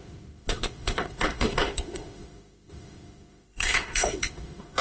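Sharp metallic clicks and clinks in several quick clusters from snap-ring pliers seating a snap ring on a TH400 direct clutch housing in a spring compressor, with the steel parts knocking as they are handled. One clink about four seconds in rings briefly.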